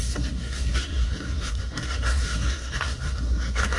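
Soft paper rustles and a few small crackles as a sticker sheet in a sticker book is handled and a sticker is peeled off it, over a low steady hum.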